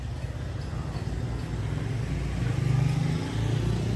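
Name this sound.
background rumble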